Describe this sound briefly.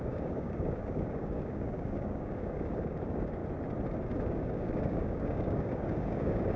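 Riding noise from a Honda CB500X's 471 cc parallel-twin motorcycle on the move: a steady rush of wind on the action camera's microphone over the engine.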